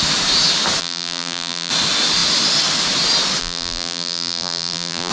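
Steady rushing of the river in the gorge below, with a higher hiss that swells and fades every second or so. A few faint taps of footsteps on the trail.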